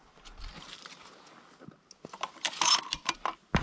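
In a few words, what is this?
shotgun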